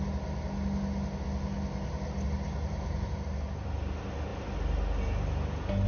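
Heavy diesel engine of a railway recovery crane running steadily with a low, even hum. It grows louder near the end.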